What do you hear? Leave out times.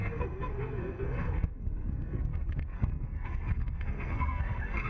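Axial RC rock crawler's electric motor and gearbox whining, the pitch wavering up and down as the throttle changes, over a steady low rumble on the truck-mounted camera.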